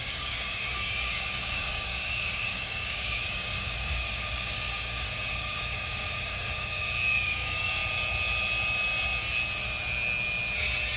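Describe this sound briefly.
Small high-speed handheld electric tool whining up to speed and running loud with a wavering, loaded sound.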